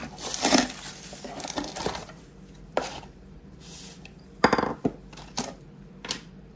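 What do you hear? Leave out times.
Unpacking and assembling a hammer-shaped dice tower.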